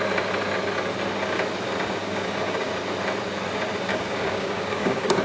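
Scrap wire stripping machine's 1 HP electric motor running steadily with a rattle while insulated wire is fed through its blades, with two sharp clicks near the end.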